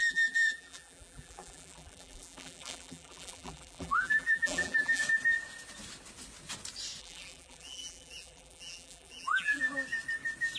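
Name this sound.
whistle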